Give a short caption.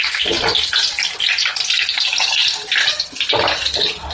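Steel pots, lids and spoons clink and knock on a kitchen counter and stove.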